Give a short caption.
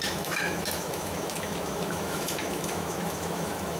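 Metal spoon clinking against an opened tin of wet cat food and a stainless steel dish as the food is scooped out.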